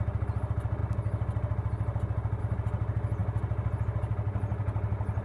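Motorcycle engine running steadily at low speed with a quick, even exhaust beat, in first gear so the rear wheel and chain turn.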